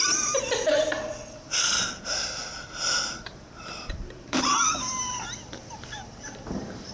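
Women laughing in breathy bursts, with short voiced squeals among them. The loudest burst comes about one and a half seconds in, and the laughter dies down over the last couple of seconds.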